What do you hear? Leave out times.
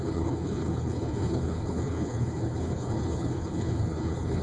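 Cabin noise of a Boeing 717-200 in the climb after takeoff: a steady rush of airflow and the drone of its rear-mounted Rolls-Royce BR715 turbofans, with a faint steady high whine.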